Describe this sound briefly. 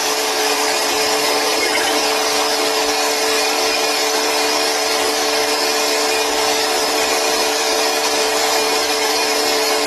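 Gravity-feed air spray gun hissing steadily as it sprays white paint onto a car body panel, with a steady machine hum beneath. The sound changes abruptly a few times.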